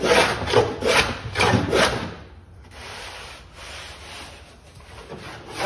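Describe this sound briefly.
Block plane shaving cedar strip planking in quick back-and-forth diagonal strokes, fairing down the high spots where the planks are not level.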